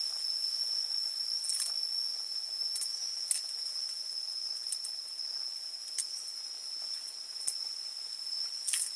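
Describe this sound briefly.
A steady, high-pitched insect drone from the surrounding forest, with a few light taps and knocks of handled utensils.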